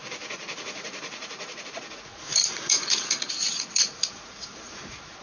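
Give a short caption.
Castle Art coloured pencil shading on paper, a faint steady scratching and rubbing of the lead.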